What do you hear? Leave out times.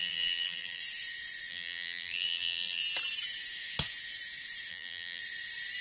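Forest insects droning steadily at a high pitch.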